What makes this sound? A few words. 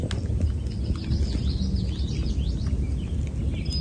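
bird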